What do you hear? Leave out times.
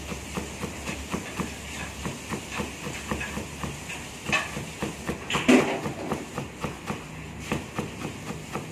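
Chef's knife chopping ginger into fine strips on a plastic cutting board.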